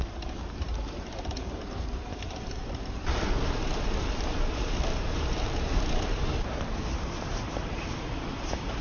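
Electric bicycle being ridden: steady rumbling road and riding noise, which gets louder about three seconds in.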